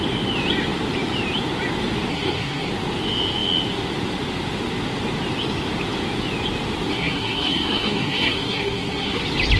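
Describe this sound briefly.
Wild birds chirping and whistling with short, scattered calls over a steady low outdoor rumble.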